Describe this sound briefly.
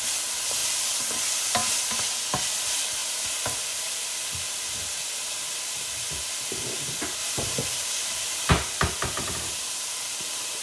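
Chopped green beans and onion dropping into hot oil in a stainless steel sauté pan and sizzling steadily. A plastic spoon scrapes and knocks against the pan now and then as they are stirred.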